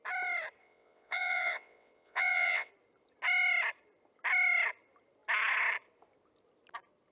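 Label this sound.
grebe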